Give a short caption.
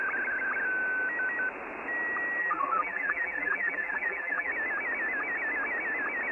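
Slow-scan television (SSTV) picture signal from a pirate shortwave station, heard through an Icom IC-R9500 receiver in lower sideband. It is a weak, noisy signal: a warbling whistle over heavy static hiss, with a steady rhythm of short sync ticks as each picture line is sent.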